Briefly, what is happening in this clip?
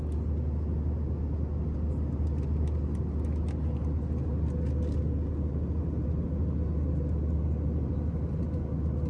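Steady cabin noise of a jet aircraft in cruise flight: a constant low rumble of engines and rushing air with a faint even hum. A few faint ticks sound here and there.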